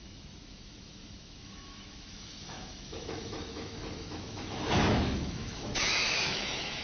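Compressed air hissing from the air hose that feeds a BOBR hopper wagon's pneumatic door cylinder: a loud rush of air about four and a half seconds in, then a steady high hiss for under two seconds that cuts off suddenly.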